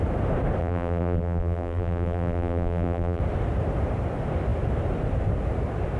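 Steady low rumble of an erupting volcano, mixed with wind buffeting the microphone; the higher part of the rumble falls away about one and a half seconds in.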